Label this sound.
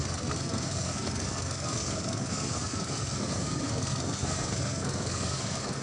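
wind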